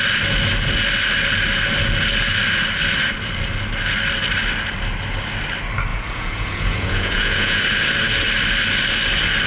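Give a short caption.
Riding noise from a motorbike: wind rushing over the onboard camera's microphone, with engine and road rumble underneath.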